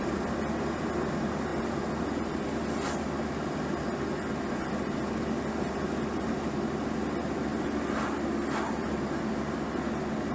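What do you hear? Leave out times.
Steady road and engine noise heard inside the cabin of a moving car.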